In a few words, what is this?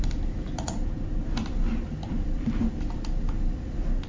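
keyboard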